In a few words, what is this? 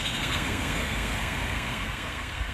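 surf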